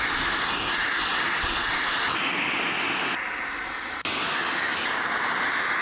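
Kemper gas torch flame hissing steadily. The hiss shifts abruptly in tone several times and drops out for about half a second near the end.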